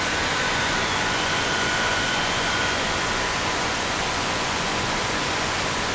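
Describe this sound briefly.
Steady hiss of wind buffeting the microphone, with faint thin whines held underneath it.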